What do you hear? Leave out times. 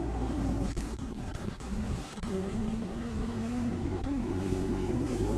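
Bass boat's outboard motor running at high speed across choppy water, with wind buffeting the microphone.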